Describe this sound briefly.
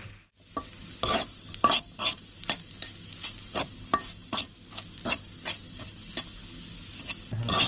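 Metal spatula scraping and tapping against a karahi, many quick irregular strokes, as minced Bombay duck (loitta fish) is stir-fried dry into jhuri, with a light sizzle from the frying.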